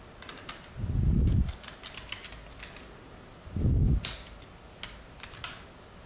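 Computer keyboard typing: scattered key clicks. Two louder, low muffled thumps come about a second in and about four seconds in.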